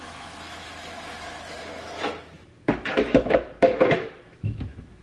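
Water from a refrigerator's door dispenser running steadily into a plastic coffee-maker water tank, stopping a little over two seconds in. Then a burst of plastic knocks and clicks as the tank is handled and fitted onto the coffee machine.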